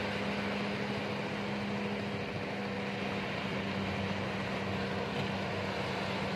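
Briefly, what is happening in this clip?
Ocean surf breaking and washing, swelling a few times, with the steady low hum of outboard motors on small wooden outrigger fishing boats heading out through the waves.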